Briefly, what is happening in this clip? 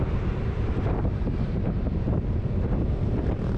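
Wind rushing over an action camera's microphone on a moving vehicle, with steady engine and road noise underneath.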